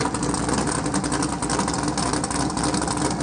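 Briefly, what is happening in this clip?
Rock bouncer buggy's engine idling steadily.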